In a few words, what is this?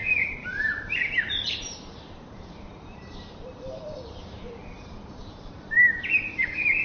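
songbird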